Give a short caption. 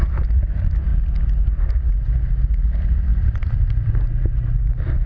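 Snowmobile engine running while riding over snow, its pitch wavering up and down with the throttle, with wind buffeting and knocks on the microphone.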